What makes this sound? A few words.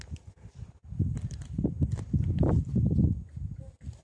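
wind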